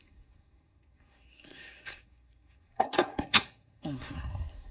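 Several sharp metal clanks about three seconds in, from the just-removed valve cover of a Toyota 3RZ-FE engine being handled and set down on the floor. A quieter rough noise follows near the end.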